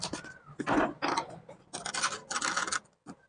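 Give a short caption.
Screwdriver working the screws out of the front cover of an instant gas water heater: a run of small metal clicks and scrapes.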